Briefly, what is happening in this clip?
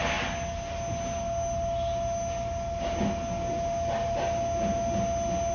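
A steady hum held at one high pitch, like a small motor or appliance whine. Faint soft rustles come and go over it, from yarn being worked on a crochet hook by hand.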